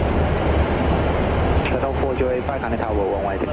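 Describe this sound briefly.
Boeing 777-300ER flight deck in flight: a steady low rumble of airflow and engines.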